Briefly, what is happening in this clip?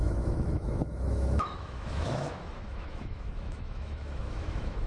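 Engines of sports cars pulling away one after another at low speed, among them a Ferrari California and a Roush Ford Mustang.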